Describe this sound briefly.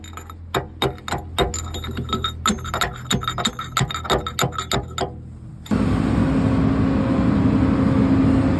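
Oxy-fuel cutting torch hissing as it cuts away a broken excavator bucket tooth, in two spells.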